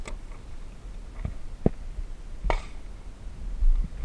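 A paper target and its cardboard backer being handled: a few sharp clicks and knocks, and a short paper rustle a little before the three-second mark. A steady low rumble of wind on the microphone runs underneath.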